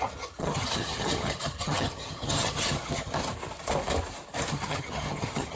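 Boxes and packaged items being handled and moved around: irregular rustling and scraping with scattered knocks and thumps.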